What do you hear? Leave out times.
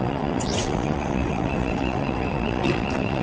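Low, steady rush of a swollen river's flowing water.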